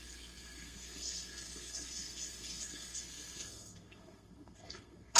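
Kitchen sink tap running as utensils are rinsed, shut off about three and a half seconds in; a loud clatter follows near the end.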